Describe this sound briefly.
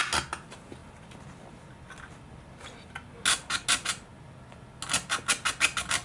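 A small pointed file rasping back and forth against a painted model-glider fuselage, scraping the paint off around a plug opening to roughen it for glue. It comes in four runs of quick strokes with short pauses between.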